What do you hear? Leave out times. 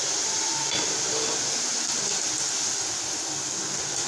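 Rice-flour murukku deep-frying in hot oil, sizzling steadily, with a few light clicks of a perforated metal spoon as they are turned.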